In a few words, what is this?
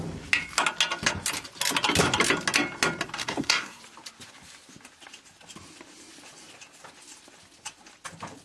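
ratchet wrench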